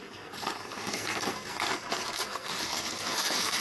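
Small cardboard packaging being handled and opened by hand: a string of light taps and clicks, about two a second, with rustling that grows louder near the end.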